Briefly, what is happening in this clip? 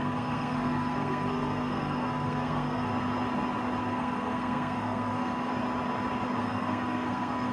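Zeiss Contura coordinate measuring machine running with a steady electrical hum.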